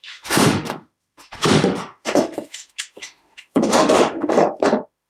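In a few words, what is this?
belt lacer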